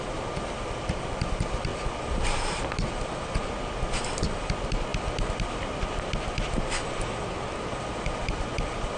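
Stylus tapping and scratching on a pen-tablet surface during handwriting: irregular light clicks, with a short scratchy stroke about two and a half seconds in and another about four seconds in. A faint steady hum runs underneath.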